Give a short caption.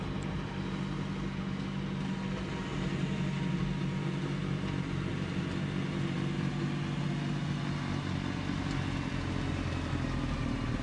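John Deere 4052R compact tractor's diesel engine running steadily while driving a front-mounted Pronovost PXPL-80 snowblower as it clears snow.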